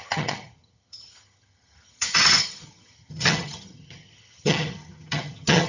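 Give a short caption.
Spoon scraping and clinking in a bowl as whey protein is stirred into oats.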